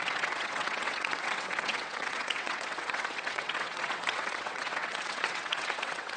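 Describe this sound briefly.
Concert audience applauding steadily at the close of a live solo violin piece.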